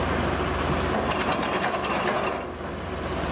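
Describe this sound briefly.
Tractor-powered wood chipper running steadily together with the tractor's engine, with several short crackling bursts as branches are fed in and chipped.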